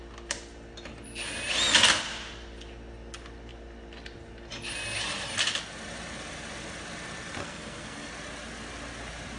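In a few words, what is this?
impact wrench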